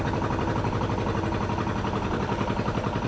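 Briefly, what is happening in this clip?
A small boat's engine running steadily at an even speed, a continuous mid-pitched drone with a fast regular beat.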